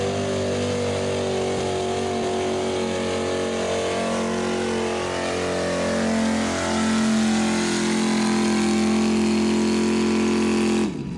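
Pickup truck's engine running hard under heavy load as it drags a weight-transfer pulling sled, steady and loud, growing a little louder past the middle. The sound cuts off abruptly near the end.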